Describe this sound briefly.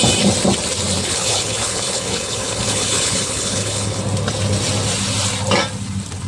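Eggs sizzling in hot oil in a wok, stirred and broken up with a metal ladle that knocks and scrapes against the pan.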